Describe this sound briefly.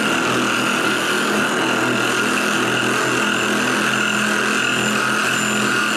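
Bauer 6-inch electric dual-action polisher/sander running steadily with a high whine, its orbiting sanding disc rubbing across a metal car body panel.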